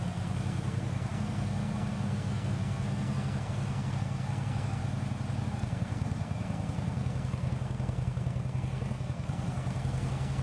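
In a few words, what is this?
motorcycle engine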